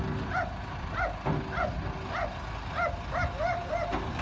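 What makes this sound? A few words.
dog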